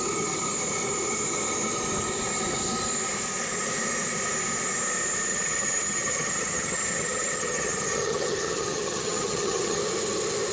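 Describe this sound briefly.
Blowlamp burning with a steady rushing hiss and held whistling tones as it heats the glowing hot bulb of a Bolinder-Munktell BM20 hot-bulb engine before starting.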